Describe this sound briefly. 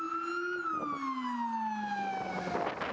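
Ambulance siren wailing in slow sweeps, falling, rising and falling again.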